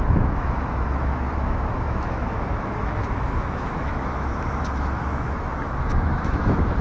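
Wind buffeting the camera's microphone: a steady, gusting low rumble with no let-up.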